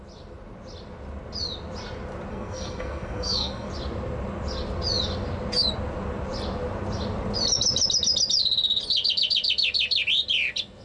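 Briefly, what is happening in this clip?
Common chaffinch singing.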